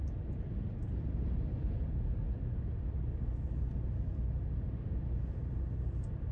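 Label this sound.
car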